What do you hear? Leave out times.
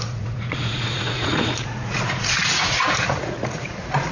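Plastic snap-fit clips of an Asus Vivobook 15 laptop's bottom cover clicking and snapping loose as a pry tool is worked along the seam.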